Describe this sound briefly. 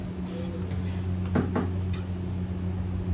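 Steady low hum of kitchen machinery.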